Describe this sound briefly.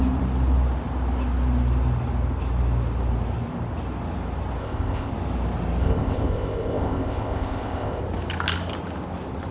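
Aerosol spray-paint can hissing as paint is sprayed, over a low steady rumble.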